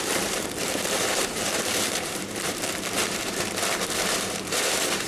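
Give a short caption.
Clear plastic bag crinkling and rustling as it is handled and opened.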